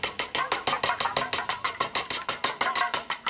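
Egg being beaten by hand in a stainless steel bowl: the utensil clicks against the metal bowl in quick, even strokes, about eight a second.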